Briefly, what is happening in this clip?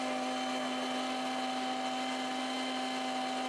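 Electric mixer-grinder running at full speed, blending mango pulp with milk and sugar, with a steady high whine.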